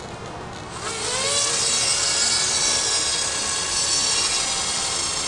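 FPV quadcopter's brushless motors and propellers spinning up about half a second in with a rising whine, then holding a steady high-pitched buzz at full throttle while towing a skateboarder.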